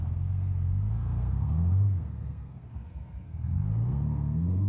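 Dodge Ram pickup's diesel engine accelerating hard away from a standstill: the pitch climbs for about two seconds, drops back at a gear change, then climbs again in a second pull. The truck is running rich enough to trail black smoke, which the onlooker takes for a tune in need of improvement.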